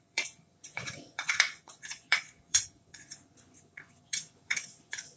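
A spoon scraping and knocking soaked semolina out of a small bowl into a mixing bowl: a quick run of short, sharp clinks and scrapes, about three a second.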